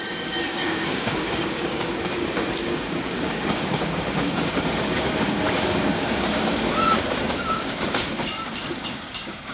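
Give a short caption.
Diesel-hauled passenger train passing close by at a level crossing: a steady rumble of wheels on rail with frequent clicks over the rail joints.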